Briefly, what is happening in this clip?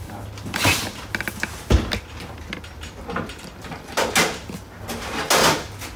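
Intermittent knocks, clicks and rubbing of a metal partition-wall door frame being handled and fitted against an upright post.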